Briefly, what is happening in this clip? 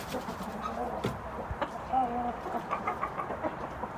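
Young rooster clucking.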